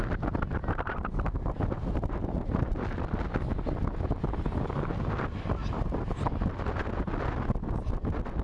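Wind buffeting a phone's microphone: a loud, steady, low rumble with constant crackly gusts that covers everything else.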